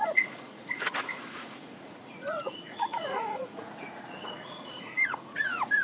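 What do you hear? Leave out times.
Young puppies whimpering and yelping in bursts of short, high calls that rise and fall in pitch, with pauses between the bursts.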